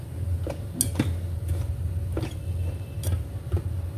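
Chopsticks stirring sticky rice in the metal inner pot of an electric rice cooker, clicking against the pot at uneven intervals, over a steady low hum.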